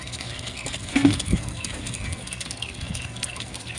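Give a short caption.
Water pouring from a PVC pipe outlet into an aquaponics fish tank, a steady splashing trickle, with birds chirping throughout.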